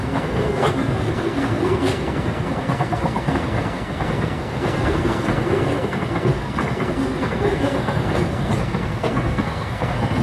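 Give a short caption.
Container freight train's loaded flat wagons rolling past at close range: a steady rumble of wheels on rail, with repeated clicks and knocks as the wheels cross rail joints.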